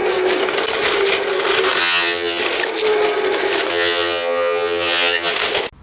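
Large plastic rubbish bag rustling and crinkling with many small crackles as it is unfolded and handled, played back sped up; it cuts off suddenly near the end.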